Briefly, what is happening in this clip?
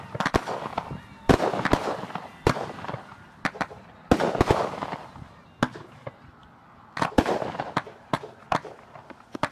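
Aerial fireworks going off in quick succession.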